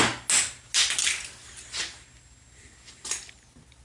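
Three sharp knocks about half a second apart, followed by a few fainter ones.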